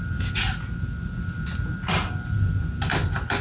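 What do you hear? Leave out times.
Clicking of the switches and piano-key buttons on a Hitachi top-loading VCR.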